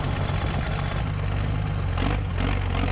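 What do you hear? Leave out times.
The 3690 tractor's engine pulling on the road and gathering speed, its pitch climbing steadily.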